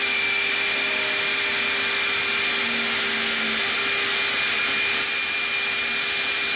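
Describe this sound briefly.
CNC stair router's spindle cutting a trench into a 1.5 by 9.25 inch wooden stair board, a steady high whine over the rush of its dust extraction.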